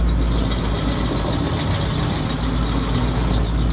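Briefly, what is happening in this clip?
Woodland Mills WG24 PTO stump grinder, driven off a compact tractor's PTO, its 24-inch cutting flywheel grinding into a stump and the soil around it over the tractor engine's steady drone under load.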